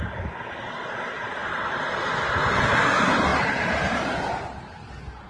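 Two cars on a motorway passing by below, their tyre and engine noise swelling to a peak about two and a half seconds in, then fading away quickly. Gusty wind buffets the microphone.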